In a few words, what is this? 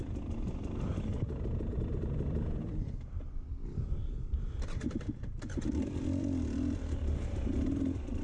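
motorcycle engine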